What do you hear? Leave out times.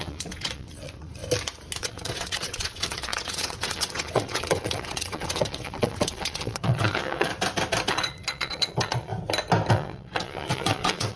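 Rapid light clicks, taps and knocks from kitchen handling, with dishes and utensils knocking, and a few louder knocks along the way.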